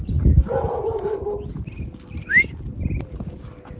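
A dog whining: a short whine about a second in, then a brief high rising whimper a little past the middle, over low wind and street noise.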